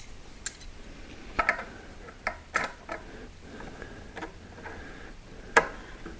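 Irregular metallic clicks and ticks as the end cap is fitted and screwed onto the XDR freehub body of a Wahoo Kickr v6 smart trainer. The clicks are faint and come one at a time, with a sharper one near the end.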